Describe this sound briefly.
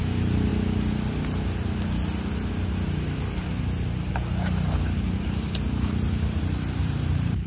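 Kho quẹt (fish sauce, sugar and oil) bubbling and sizzling in an aluminium wok over a wood fire, an even hiss over a low rumble.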